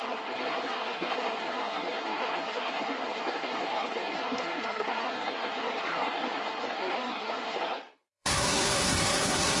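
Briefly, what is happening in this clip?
Shallow rocky stream running, a steady even rush of water.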